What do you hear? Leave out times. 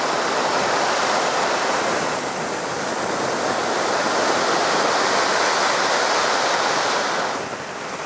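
Three ground fountain fireworks (volcanoes) burning together, spraying sparks with a loud, steady hiss like rushing water.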